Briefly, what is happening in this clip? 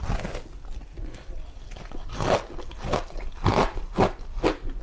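Frozen green barley ice balls being bitten and chewed close to a clip-on microphone: soft, sticky ice crunching in a dense run of quick, irregular cracks.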